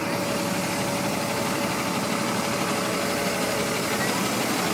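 An engine idling steadily, unchanging throughout.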